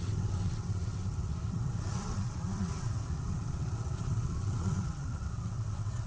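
Many motorcycle engines running together in a steady low rumble, with single bikes revving up and down now and then.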